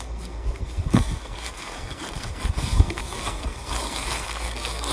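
A cloth tripod bag being handled as its drawstring is loosened: faint rustling with two dull thumps, about a second in and at about three seconds, over a steady low rumble.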